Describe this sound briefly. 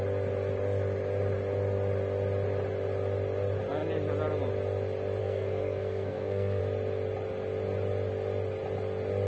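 Fire engine's motor running steadily to drive its water pump as it draws water from the river: a constant, even engine drone.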